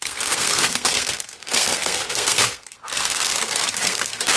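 Clear plastic parts bags of a Lego Technic set crinkling and rustling as they are handled and laid out on a table, in three or four spells with short pauses between.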